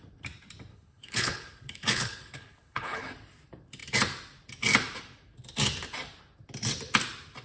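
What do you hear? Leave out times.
Kitchen knife cutting crisp celery stalks on a cutting board.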